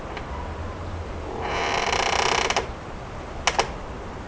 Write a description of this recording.
A recording of an abandoned building doorway, listening from the inside out. Soft wind and distant city hum is interrupted by a cracking door. Recorded with ZOOM H5.